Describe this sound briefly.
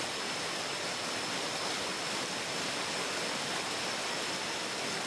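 Forest stream rushing steadily, a continuous even wash of water noise, with a thin steady high-pitched tone running over it.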